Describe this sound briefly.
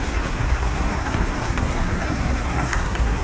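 Steady rain sound, an even hiss with scattered faint drop ticks over a low rumble.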